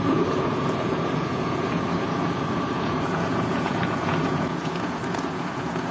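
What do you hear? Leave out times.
Chicken, potato and carrot stew in tomato broth simmering in a frying pan, a steady bubbling hiss.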